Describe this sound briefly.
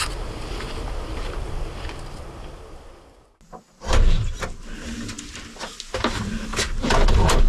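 A person climbing into a small camper trailer: a string of knocks and thumps from the door and footsteps on the floor.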